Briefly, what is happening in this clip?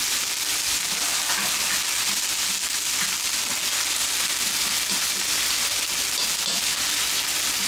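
Beef short ribs and chuck sizzling steadily on a hot plancha over a cooking sheet, being seared to brown and crisp.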